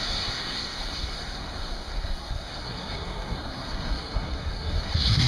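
Wind rumbling on the microphone over the soft wash of small surf on a sandy beach, the surf hiss swelling near the end.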